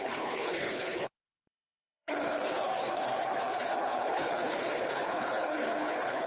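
Stock-car V8 engines running past close by. About a second in, the sound cuts out completely for about a second, then returns as the steady drone of a race car's engine heard from inside its cockpit.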